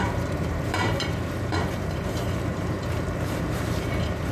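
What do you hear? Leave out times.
Fried potato cubes sliding off a china plate into a steel pot of simmering beef broth, over a steady hiss from the pot.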